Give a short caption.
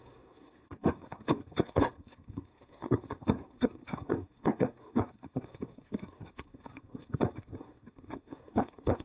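Metal parts of an electric motor knocked and handled while it is taken apart, with a series of separate sharp clinks and knocks.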